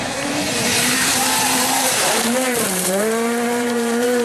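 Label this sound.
rally car engine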